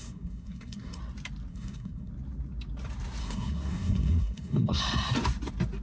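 Close-up eating sounds: biting into and chewing chicken wings, with scattered crunches and mouth clicks over a steady low hum, and a louder stretch of chewing about four seconds in.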